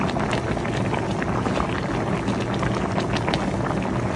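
Shabu-shabu hot pot broth boiling in a metal pot, a steady bubbling with many small pops.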